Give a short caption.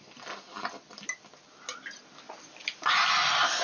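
A woman gulping grappa straight from the bottle: faint wet swallowing sounds.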